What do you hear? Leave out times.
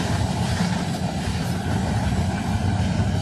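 Freight train cars rolling past on the rails.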